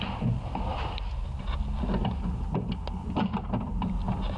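Irregular small metal clicks, taps and scrapes of a long hex-bit extension and bolts knocking against a metal filler bracket while the bolts are being fitted. A steady low hum runs underneath.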